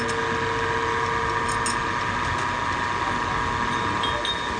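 Metal lathe's drive running with a steady whine, with a sharp metal clink just after the start and a few more near two seconds in as the chuck key is worked in the chuck.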